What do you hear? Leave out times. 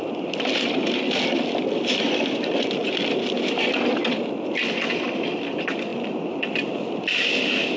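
Dry sticks and nest grass crackling and rustling as an adult bald eagle works the nest material. Scattered irregular clicks.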